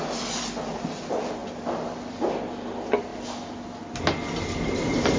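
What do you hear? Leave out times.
Deve Schindler elevator running between floors: a steady hum and faint whine with scattered sharp clicks.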